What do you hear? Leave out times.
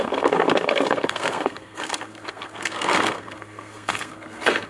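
Fishing boilies pouring out of a plastic bag: the bag crinkling and the hard round baits clattering against each other and the plastic.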